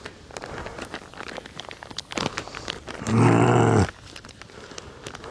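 Plastic bag of zip ties crinkling and being torn open, with scattered crackles and clicks. About halfway through, a short, low grunt-like vocal sound is the loudest thing.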